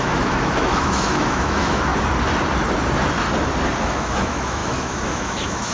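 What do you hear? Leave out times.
R62A subway train rumbling into the station and slowing to a stop.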